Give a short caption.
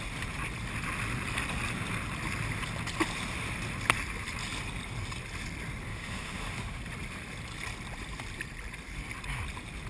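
Wind buffeting the microphone over choppy water slapping against a kayak hull as it is paddled, a steady rushing noise.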